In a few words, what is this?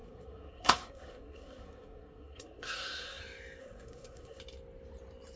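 electric fan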